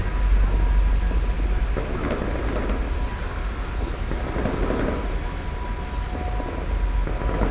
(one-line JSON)
{"title": "Zhuwei, New Taipei City - Park entrance", "date": "2013-10-26 20:01:00", "description": "Traffic Noise, Far from being applied fireworks, MRT trains through, Binaural recordings, Sony PCM D50 + Soundman OKM II", "latitude": "25.14", "longitude": "121.46", "altitude": "9", "timezone": "Asia/Taipei"}